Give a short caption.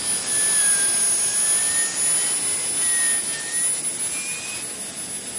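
The small gas turbine engine of a Bergen turbine RC helicopter running on its first run: a steady high whine over a jet hiss.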